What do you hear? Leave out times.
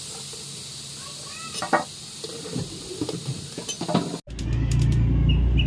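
Metal spatula clinking and scraping against an aluminium karahi and a steel plate as fried jackfruit koftas are lifted out of the hot oil, over a faint sizzle of frying.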